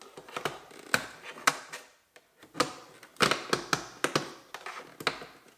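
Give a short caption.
Factory side-mirror glass of a 10th-generation Honda Civic Type R being pried out of its housing with a plastic trim tool: a run of irregular sharp plastic clicks and knocks as its clips let go.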